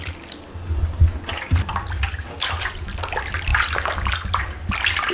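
A hand sloshing and splashing through buttermilk in a large aluminium basin in irregular bursts, pressing freshly churned butter lumps together into one mass.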